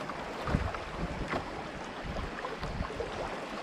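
Fast, shallow river water rushing and splashing around a moving canoe's hull, with irregular small splashes and wind rumbling on the microphone.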